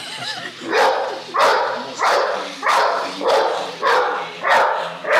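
A dog barking steadily at a small remote-control toy car, about eight barks at an even pace of roughly three every two seconds. This is alarm barking at a toy that frightens it.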